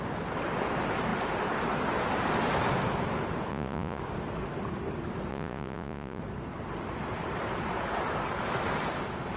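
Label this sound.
ocean waves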